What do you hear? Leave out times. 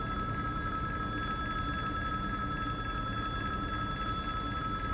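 Level-crossing warning bell ringing steadily and unbroken while the crossing is closed, over a low rumble.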